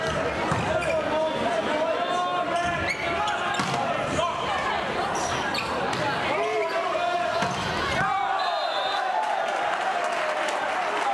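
Men's volleyball point in a gymnasium: the ball bounced and struck during the serve and rally, under steady crowd and player voices shouting and chattering.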